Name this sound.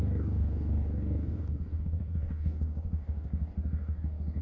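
motorcycle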